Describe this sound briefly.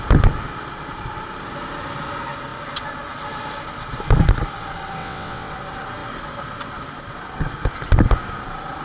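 Go-kart engine running at speed, heard from on board the kart, its pitch rising and falling as the kart goes through corners and straights.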